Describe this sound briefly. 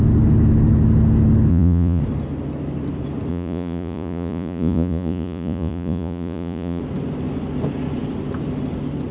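Vehicle engine running steadily with road noise, heard from inside the cab on a wet highway.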